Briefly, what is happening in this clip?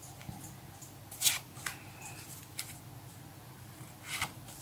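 Paper stickers being flicked through by hand one after another: soft slides and flicks of card against card.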